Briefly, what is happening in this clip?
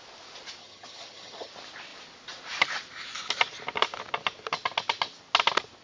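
Handling noise.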